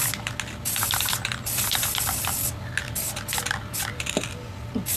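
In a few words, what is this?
spray can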